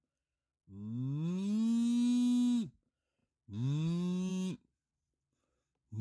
Sound effects > Animals
TOONAnml-Samsung Galaxy Smartphone, CU Kazoo, Imitation, Cow Moo Nicholas Judy TDC
A kazoo imitating a cow mooing.